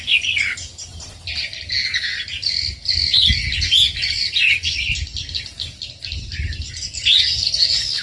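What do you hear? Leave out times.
Aviary birds.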